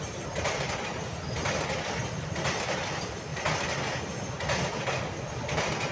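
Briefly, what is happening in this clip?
Container freight train rolling past: a continuous rumble of the loaded flat wagons, with a regular clickety-clack of the wheels passing over rail joints.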